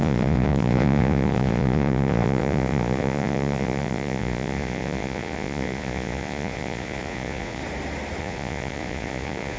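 Aerial firework shells bursting: three loud bangs in the first second and a half, then a low rolling sound that dies away slowly over several seconds.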